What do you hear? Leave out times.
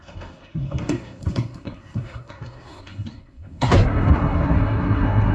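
Handling noise of a phone being carried: scattered rustles, clicks and knocks of fabric against the microphone.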